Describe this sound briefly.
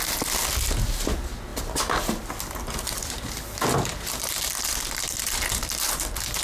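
Trading-card box opened by hand and its foil-wrapped pack torn open: steady crinkling of the wrapper with several sharp rips.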